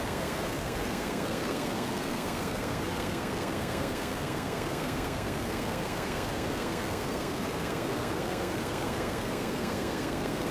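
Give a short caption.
Loud, steady rush of wind over the camera's microphone from a wingsuit flying at about 105 to 150 km/h.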